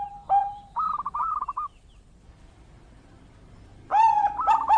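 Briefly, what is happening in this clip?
Bangkok-line zebra dove (perkutut) cooing.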